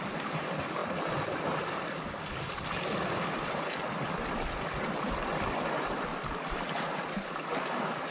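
Steady wash of sea water with wind buffeting the microphone.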